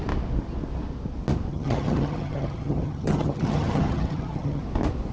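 Aerial fireworks shells bursting in a string of about six sharp bangs, irregularly spaced, over a steady low rumble.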